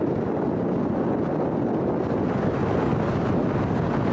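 Loud, steady wind rush buffeting the microphone, with the noise of a moving car.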